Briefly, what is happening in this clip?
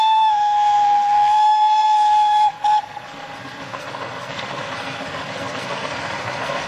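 Narrow-gauge steam train with two steam locomotives passing, its coaches running steadily over the track.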